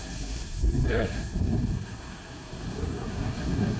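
Wind buffeting the microphone as a low rumble, loudest about a second in, with a brief bit of voice over it.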